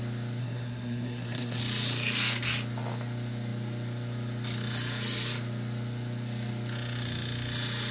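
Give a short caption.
Baldor bench grinder's motor running with a steady hum.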